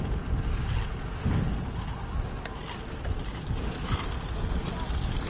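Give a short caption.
Wind rushing over the microphone and a low, uneven rumble from a bicycle being ridden, picked up by a GoPro gripped in the rider's teeth on a bite mount, with a few light clicks.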